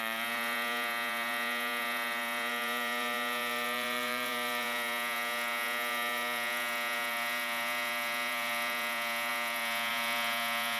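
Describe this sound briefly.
1950s Mills 1.3 cc model diesel engine being hand-flicked by its propeller: a few single pops.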